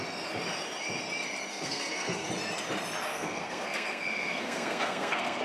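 Mine-train roller coaster cars rumbling along the track, with the wheels squealing at a steady high pitch over irregular rattles and clacks.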